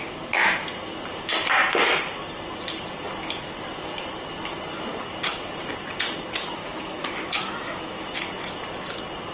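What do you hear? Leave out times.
Cooked crab shells being cracked, scraped and pried apart by hand and with a metal utensil.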